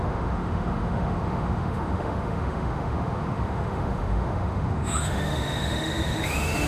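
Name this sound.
quadcopter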